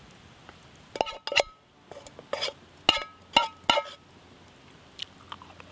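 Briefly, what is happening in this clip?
A person eating and chewing over a steady background hiss.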